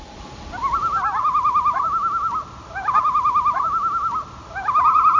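A bird calling over and over: each call is a few short rising notes followed by a fast wavering trill, and it repeats about every two seconds from about a second in.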